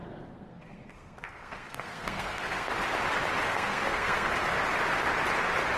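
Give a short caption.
Hall audience applauding steadily.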